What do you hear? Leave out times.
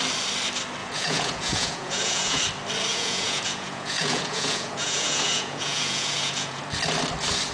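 LEGO Mindstorms NXT motors and plastic gearing of a Rubik's cube solver robot whirring as it turns and flips the cube.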